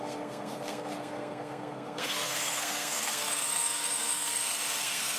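A small high-speed electric motor switches on about two seconds in and spins up to a steady high whine with a rush of air.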